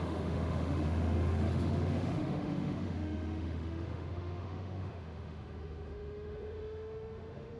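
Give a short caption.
Scania fire truck's diesel engine pulling out and accelerating away.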